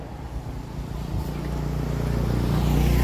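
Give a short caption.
A motor vehicle passing close by on the road.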